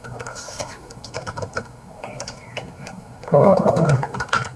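Computer keyboard typing: a faint, irregular run of quick keystroke clicks as a web address is typed into a browser.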